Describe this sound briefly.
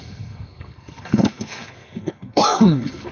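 Catch being moved from a plastic crate into a styrofoam cooler.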